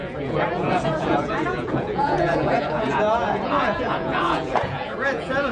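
Chatter of many teenagers talking over one another in a classroom, several voices overlapping without a break.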